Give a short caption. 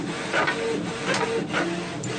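Canon PIXMA MG2524 inkjet printer printing a page.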